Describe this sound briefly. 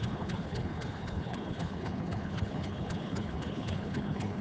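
EMD diesel-electric locomotive engine running at low throttle as the lone locomotive rolls slowly along the tracks: a steady low rumble with a fast, even ticking over it.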